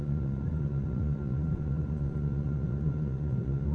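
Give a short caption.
Steady cabin roar of a Boeing 777-200ER in flight, heard from a window seat over the wing: engine and airflow noise, deep and even, with a faint steady whine above it.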